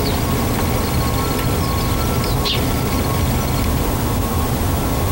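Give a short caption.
Outdoor background.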